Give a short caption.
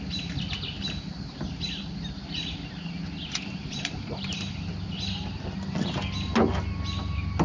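Knocks and thumps from handling gear and fish in a boat.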